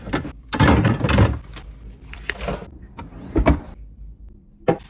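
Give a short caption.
Plastic fridge drawers and storage containers being handled.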